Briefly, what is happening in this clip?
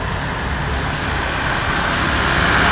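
Distant jet noise from the twin Rolls-Royce Trent 700 engines of a landing Airbus A330, a steady rush over a low rumble.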